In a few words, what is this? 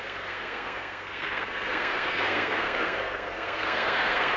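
sea waves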